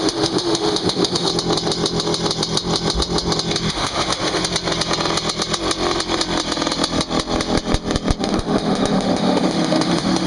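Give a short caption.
1983 Honda CR250's two-stroke single-cylinder engine running on a cold start after sitting unused for a week and a half.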